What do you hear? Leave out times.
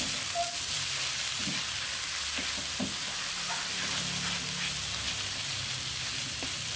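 Stir-fry of long beans, egg and noodles sizzling steadily in a wok, with a spatula scraping and turning the food against the pan.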